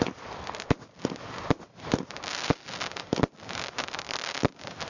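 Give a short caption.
Fireworks going off at close range.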